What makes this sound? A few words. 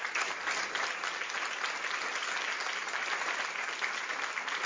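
applause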